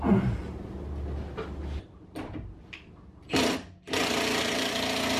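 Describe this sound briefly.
A few scattered clinks and knocks of tools at the wheel's lug.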